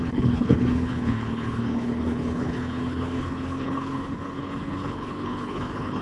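BMW R1200GS flat-twin motorcycle engine running on the move, its pitch rising slowly as the bike picks up speed. A brief knock about half a second in.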